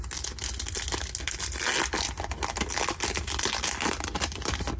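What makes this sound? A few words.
foil wrapper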